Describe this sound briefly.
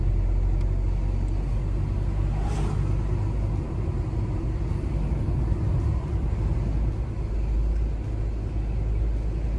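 Car driving, heard from inside the cabin.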